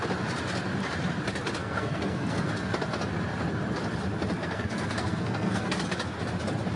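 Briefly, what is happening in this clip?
15-inch gauge miniature train of the Romney, Hythe and Dymchurch Railway running steadily, a constant rumble with the wheels clicking over rail joints.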